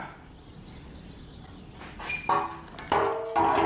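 A bent black metal front-end piece torn from a crashed car clanks onto a concrete floor: two hits about half a second apart, the second louder and left ringing.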